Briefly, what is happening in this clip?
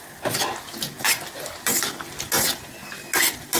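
Spatula stirring chunks of meat and vegetables in a stainless steel pan: faint, irregular clicks and scrapes of the spatula against the pan.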